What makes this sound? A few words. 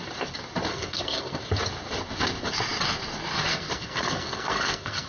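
footsteps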